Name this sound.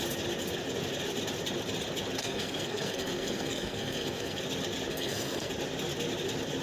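ceiling fan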